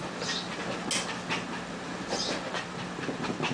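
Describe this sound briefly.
A small puppy scampering on carpet: a light patter of quick taps and clicks.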